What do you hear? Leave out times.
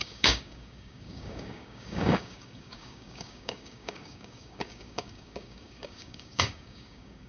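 Baseball trading cards being handled: a stack thumbed through and cards slid off it.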